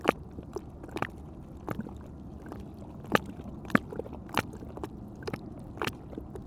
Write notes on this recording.
The river Seine makes small waves in a hole on the river bank.